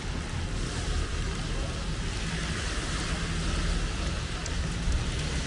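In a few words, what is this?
rain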